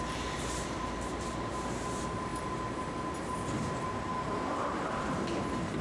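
BART train standing at an underground platform with a steady high hum. Its doors slide shut about four and a half to five and a half seconds in, ending in a short thump.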